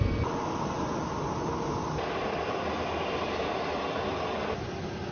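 Steady engine and airflow noise of a Boeing C-17 Globemaster III four-engine turbofan cargo jet in flight. The noise changes tone abruptly about half a second in, about two seconds in and again near the end.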